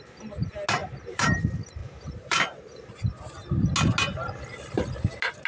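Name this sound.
hammer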